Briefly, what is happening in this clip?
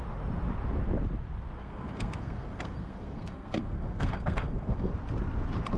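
Wind buffeting a bicycle-mounted GoPro's microphone over the rumble of the tyres. A run of sharp clicks and knocks comes as the wheels roll across a timber boardwalk.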